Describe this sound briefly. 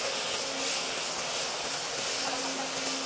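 Electric belt sander running steadily, its abrasive belt sanding the face of a large wooden slab.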